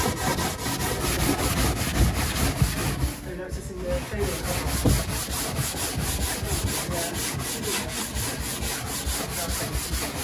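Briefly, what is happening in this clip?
An old shoe brush buffing wax into a charred (shou sugi ban) wooden worktop with fast back-and-forth scrubbing strokes.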